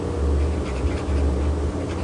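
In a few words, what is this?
marker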